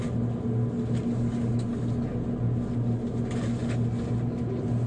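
Steady low electrical hum inside the cabin of a JR Kyushu 787-series train, 36ぷらす3, standing with its doors closed just before it departs. There is no motor whine of a pull-away yet.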